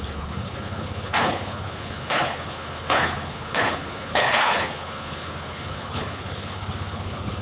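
Band sawmill's engine idling steadily under five sharp, ringing knocks about a second apart, the last one doubled, as the log is handled on the mill bed.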